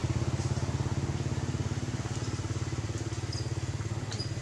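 A small engine running steadily, a low hum with a rapid even pulse.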